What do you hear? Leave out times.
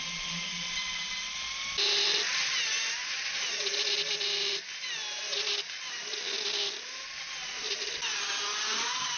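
A power drill runs in several short bursts, driving screws into wooden braces on a slab.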